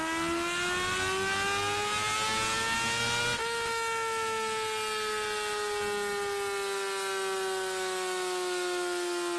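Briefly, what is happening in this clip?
2017 Suzuki GSX-R1000 inline-four with an Akrapovič Evolution exhaust, on a chassis dyno with a freshly flashed ECU.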